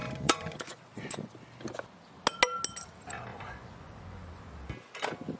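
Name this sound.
cordless drill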